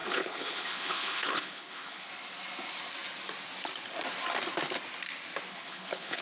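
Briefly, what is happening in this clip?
Hard plastic tool cases being pushed and shifted in a steel tool cart drawer: scattered knocks and clatters.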